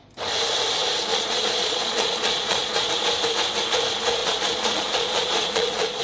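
Small Shimono personal bullet blender switched on about half a second in. It then runs at full speed, grinding soaked urad dal into a coarse batter, with a steady whir and a fast rattling texture.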